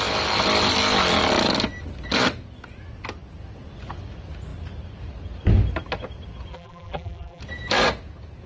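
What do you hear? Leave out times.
Ryobi cordless power driver running the mounting bolts of a replacement windshield wiper motor into the cowl.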